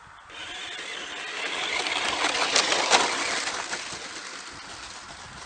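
Remote-control car's motor running as the car drives closer and away again, swelling to its loudest about halfway through, then fading.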